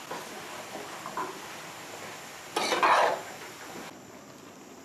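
Diced pumpkin sizzling in a large aluminium pot while a metal spoon stirs it, the spoon clinking and scraping against the pot, loudest in one scrape about three seconds in. The sound drops quieter after about four seconds.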